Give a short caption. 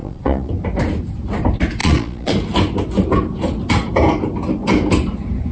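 Scattered clicks and knocks as an old ceiling light fixture is taken down.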